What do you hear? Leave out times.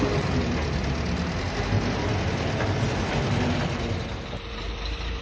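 Diesel engine of a Hitachi ZX130 amphibious excavator running under load as it crawls off a low-loader trailer on its pontoon tracks, with a few sharp metal clanks.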